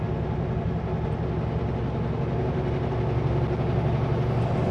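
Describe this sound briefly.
Kenworth W900L semi truck's diesel engine running steadily while driving.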